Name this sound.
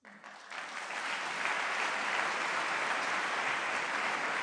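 applause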